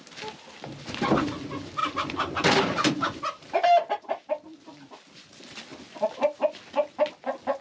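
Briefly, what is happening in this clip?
A flock of laying hens clucking, in quick runs of short clucks.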